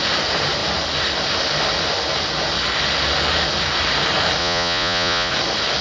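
Handheld butane torch burning with a steady hiss, its flame heating a screw set with Loctite threadlocker to loosen it.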